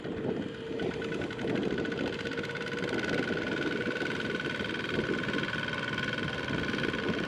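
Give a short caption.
Kubota two-wheel walking tractor's single-cylinder diesel engine running under load as it hauls a loaded trailer through the mud, with the diesel of a Kubota M6040 tractor running close behind it while it pushes.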